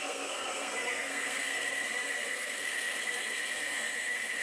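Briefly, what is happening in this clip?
Metal lathe running while boring out the bearing bore of a tractor steering arm, with a steady high-pitched squeal over the machine's running noise.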